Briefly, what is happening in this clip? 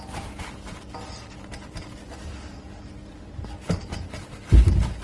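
Paper towel rustling and dabbing against wet whole tilapia in a stainless steel bowl, with scattered soft clicks of handling.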